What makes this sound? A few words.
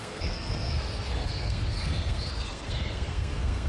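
birds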